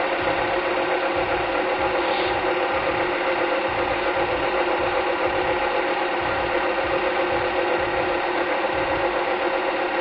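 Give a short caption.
Cine film projector running: a steady mechanical whirr with a fine, even clatter from the film transport, unchanged throughout.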